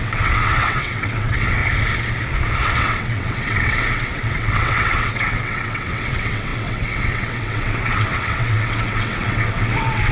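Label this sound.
skis on snow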